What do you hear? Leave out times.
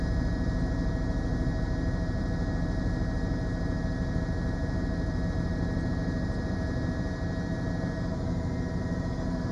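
Steady hum with several constant tones over a low rumble, unchanging throughout.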